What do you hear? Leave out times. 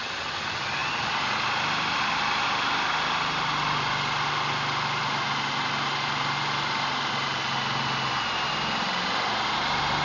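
Corded half-inch variable-speed hammer drill, used as a plain drill, turning a high-speed-steel step bit into steel angle while a compressed-air blow gun sprays the bit to keep it from overheating.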